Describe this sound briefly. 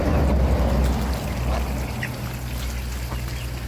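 Mixed flock of domestic ducks and geese quacking and honking at intervals as they bathe and drink in a puddle.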